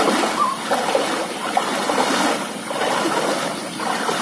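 Shallow stream flowing, with soft sloshing splashes as a person wades through the water.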